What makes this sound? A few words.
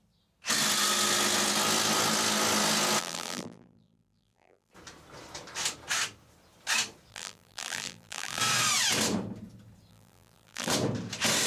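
power drill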